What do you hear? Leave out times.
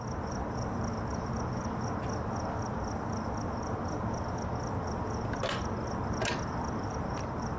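Night ambience with crickets chirping in an even pulse, over a steady low background rumble; it fades in after a moment of silence.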